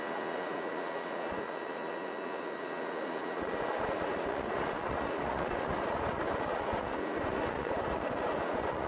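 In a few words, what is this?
RC plane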